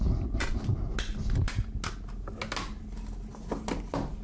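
Plastic CD jewel case being closed and handled, a string of sharp plastic clicks and light knocks, irregularly spaced.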